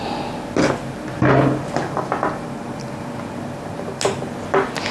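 Ethernet cables and plastic connectors handled on a tabletop: a few separate light knocks and clicks. The loudest is a dull knock about one and a half seconds in, and a sharp click comes about four seconds in as a network plug is fitted to the camera's cable connector.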